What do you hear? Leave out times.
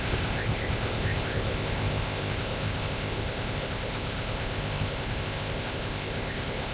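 Helicopter cabin noise in level flight: a steady rush of engine and rotor noise with a low drone underneath, heard from inside the cabin.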